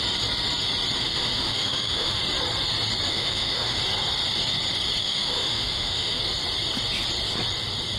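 Steady, high-pitched chorus of insects, unbroken until it cuts off suddenly near the end.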